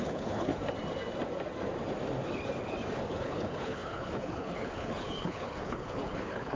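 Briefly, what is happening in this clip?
Narrow-gauge steam train rolling along the track, heard from a carriage: a steady rumble and clatter of wheels on rails, with brief high wheel squeals on curves.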